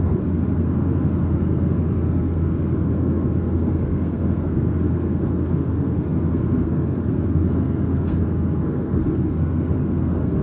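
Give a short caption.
Steady in-flight cabin noise of a Boeing 737-900ER: the constant rumble of its CFM56-7B engines and rushing air, with a deep, even hum, heard from inside the main cabin.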